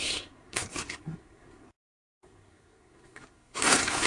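A few soft rustles of clothing being handled, then, near the end, loud crinkling of plastic packaging.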